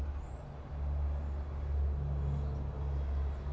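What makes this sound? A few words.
background rumble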